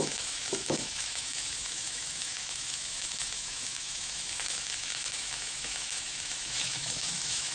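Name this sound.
frying pan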